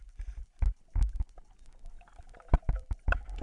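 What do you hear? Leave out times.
Underwater noise from a spearfisher swimming along a river bottom, heard through a waterproof camera.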